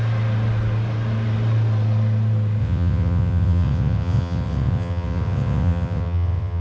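Off-road 4x4's engine held at full throttle at steady high revs as the vehicle churns through deep mud. The revs fall away near the end.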